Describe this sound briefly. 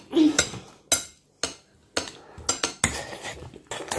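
Metal spoon and fork clinking and scraping against a plate as food is scooped up, in a string of irregular sharp clicks.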